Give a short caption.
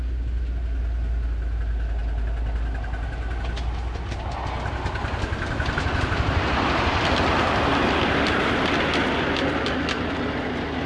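Miniature live-steam locomotive and its train coming along the garden track and passing close by.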